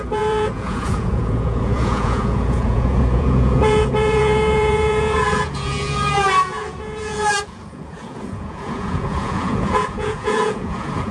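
Vehicle horns honking over a low engine hum: a short toot at the start, then a long blast about three and a half seconds in that slides down in pitch before stopping, and more short toots near the end.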